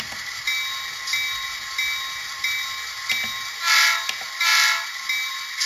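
Diesel locomotive sound: a steady running hiss with a light regular ticking, about three ticks every two seconds, and two short blasts of a multi-tone horn about three and a half and four and a half seconds in.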